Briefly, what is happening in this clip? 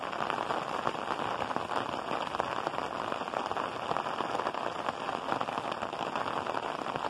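Heavy rain falling steadily on clay-tile roofs and yards: an even, unbroken hiss.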